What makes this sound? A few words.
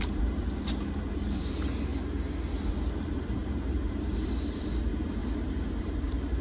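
phone handling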